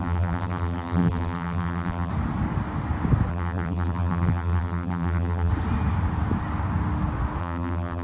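Outdoor ambience: wind noise on the microphone, with a steady high-pitched insect trill that drops out briefly near the end and three short bird chirps a few seconds apart.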